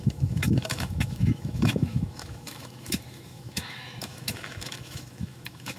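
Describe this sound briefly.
Dry sticks and twigs clattering as they are picked up and stacked on gravel, a string of irregular sharp clicks and knocks.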